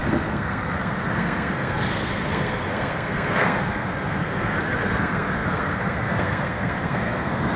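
Steady rush of road and wind noise from a car driving along a highway, with wind buffeting the microphone.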